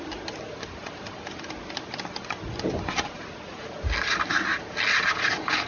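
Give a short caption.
Paper instruction booklet being handled and leafed through.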